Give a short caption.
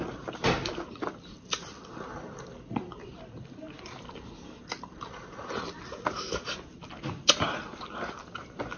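Marian plum (maprang) slices being bitten and chewed close to the microphone: irregular crunchy bites and smacks of chewing.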